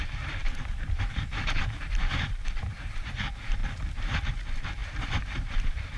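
Footsteps swishing through grass at a walking pace, with a German Shorthaired Pointer puppy panting and wind rumbling on the microphone.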